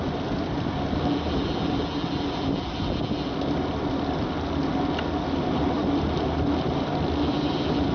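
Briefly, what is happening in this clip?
Steady wind rushing over a bike-mounted Garmin VIRB action camera's microphone while cycling at about 30–37 km/h, mixed with road noise from the moving bikes.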